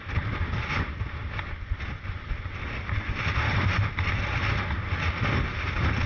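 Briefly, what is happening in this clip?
Mountain bike rolling fast down a rocky singletrack: tyres crunching over gravel and stones and the bike rattling, with scattered knocks.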